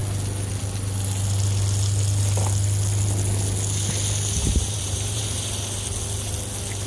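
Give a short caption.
Garden watering spray.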